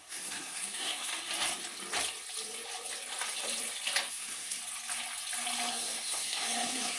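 Water poured from a glass pitcher into a tall graduated cylinder packed with ice: a steady pouring, splashing stream, with a few sharp clicks.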